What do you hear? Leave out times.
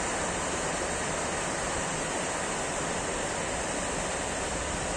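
Small sea waves breaking and washing onto a stony shore: a steady hiss of surf.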